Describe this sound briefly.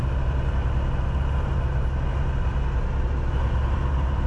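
Semi-truck driving at a steady speed: a low, even drone of its diesel engine mixed with road noise.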